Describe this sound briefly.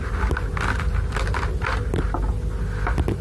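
Kitchen knife cutting through crisp water spinach (kangkung) stems over a plastic bowl: an irregular run of crunches and snaps.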